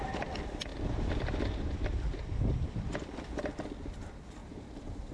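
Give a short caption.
An e-bike's 750 W brushless geared hub motor whining under throttle.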